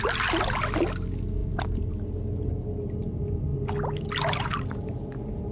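A hooked wels catfish splashing at the water's surface as it is brought to the bank: a burst of splashing lasting about a second near the start, and a shorter one about three and a half to four and a half seconds in.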